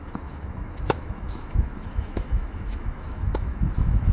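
Tennis rally in play: a string of sharp pops from rackets striking the ball and the ball bouncing, several clearly separated strikes, the loudest about a second in, over a low rumble.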